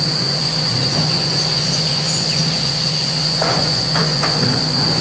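An insect trilling in one steady, unbroken high note, over a faint low hum, with a few faint clicks near the middle.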